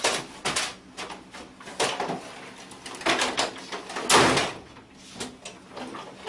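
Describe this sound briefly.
Plastic rattling and clunking of a jammed office printer's housing and loose parts as it is yanked, lifted and tilted by hand, in several separate bursts.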